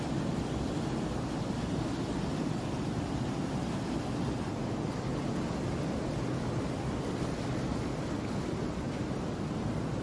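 Muddy floodwater rushing and churning through a gateway and along a flooded street: a steady, unbroken noise of fast-flowing water.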